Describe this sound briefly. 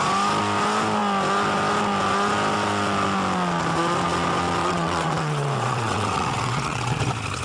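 Geo car engine run flat out while swallowing coins and gravel fed into its intake. It holds a steady high rev.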